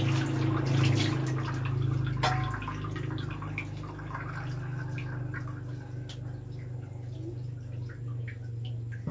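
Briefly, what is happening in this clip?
Water splashing in a small bathing room.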